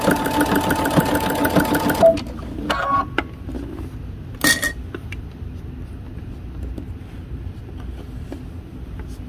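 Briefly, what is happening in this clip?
Electric sewing machine stitching a seam through layered sweatshirt fleece.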